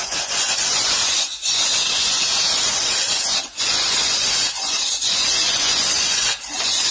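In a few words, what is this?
wood lathe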